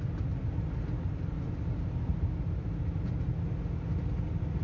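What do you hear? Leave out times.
Steady low rumble of a car's engine and tyres, heard from inside the cabin while driving at motorway speed.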